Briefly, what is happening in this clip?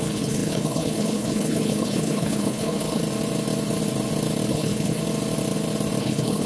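A small engine running steadily at a constant speed.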